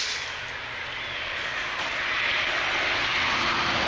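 A vehicle passing on the nearby road, its tyre and engine noise swelling gradually to a peak near the end.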